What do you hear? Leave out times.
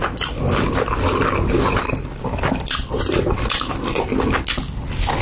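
Mukbang eating sounds: one person biting and chewing soy-sauce-marinated raw shrimp and fried egg, a dense run of quick wet clicks and crunches.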